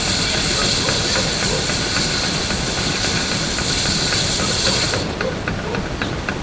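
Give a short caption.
Garden hose spraying water onto fiddleheads in a wooden cleaning box.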